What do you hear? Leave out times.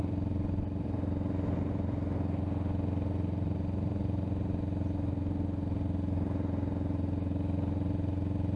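Honda Rebel 500's parallel-twin engine through a TBR slip-on exhaust, running at a steady cruise on the road.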